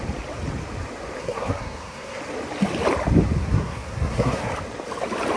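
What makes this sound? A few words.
lake waves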